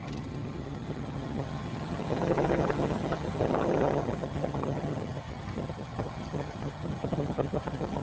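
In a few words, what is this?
exhaust fan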